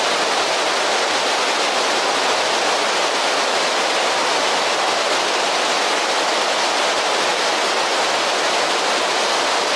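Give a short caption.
Rushing water of a river waterfall and rapids: a steady, even noise with no breaks.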